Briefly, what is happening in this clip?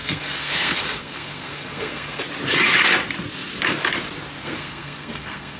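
Rustling of clothing as a padded puffer jacket is put on.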